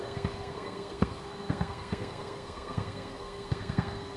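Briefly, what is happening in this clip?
Basketball being dribbled on a playground court.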